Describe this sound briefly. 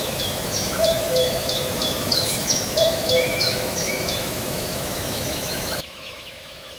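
Birds singing in spring woodland.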